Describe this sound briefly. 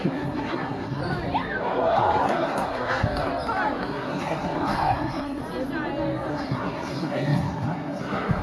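Basketball bouncing on a hardwood gym floor during play, a scatter of sharp knocks echoing around a large gym, over the chatter and voices of the crowd.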